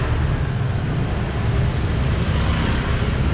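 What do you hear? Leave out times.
Road traffic: a steady low rumble with several vehicles passing one after another, each swelling and fading away.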